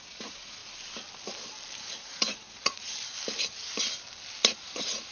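Stuffing being stirred and scraped in a kadai over a faint sizzle of oil, with a handful of sharp scrapes and clicks of the utensil against the pan. The filling has been fried down nearly dry, so it comes away from the kadai.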